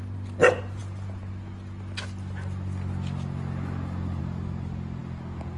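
An Akita dog gives a single sharp bark about half a second in, over a steady low hum.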